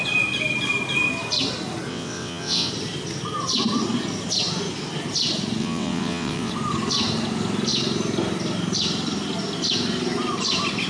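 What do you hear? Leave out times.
Birds calling in the trees.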